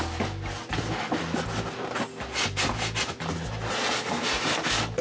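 Polystyrene foam packing insert rubbing and scraping against a cardboard box as it is worked loose and lifted out, a run of uneven scratchy strokes.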